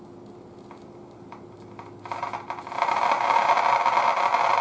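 Spiegel AirCastle tube radio's loudspeaker coming alive with a loud, steady hiss of static about two seconds in, as the powered-up set begins to play; before that, only a faint hum and a few light clicks.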